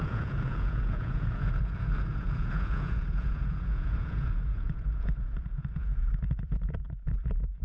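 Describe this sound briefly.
Loud wind rushing over the camera microphone during a parachute descent.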